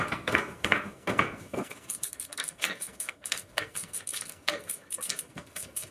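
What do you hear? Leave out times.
Front wheel bolts of a Mercedes C-class being loosened with a 17 mm socket on a breaker bar and the wheel taken off: a run of irregular metal clicks and clanks.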